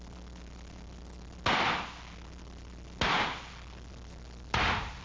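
Three preloaded stage flash pots firing one after another, about a second and a half apart; each is a sudden burst of flash powder that fades away over about half a second.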